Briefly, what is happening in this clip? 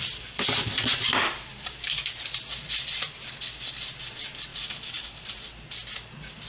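Scissors snipping card and paper being handled.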